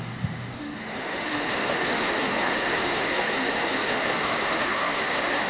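Insect chorus: a steady high-pitched trill over a background hiss, growing a little louder about a second in.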